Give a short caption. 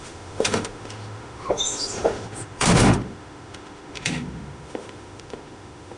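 An apartment front door being unlocked and opened.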